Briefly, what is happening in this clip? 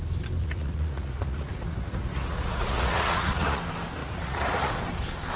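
Wind rumbling on the GoPro microphone.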